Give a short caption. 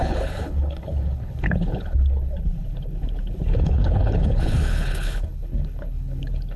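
A scuba diver breathing through a regulator underwater.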